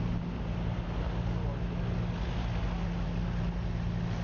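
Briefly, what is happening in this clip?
Twin piston engines of a light twin-engine propeller aircraft running at taxi power: a steady drone with a low propeller hum.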